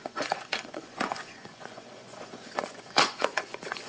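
A small white cardboard box and its packing being handled: scattered soft rustles and light taps, with one sharp knock a little past three seconds in.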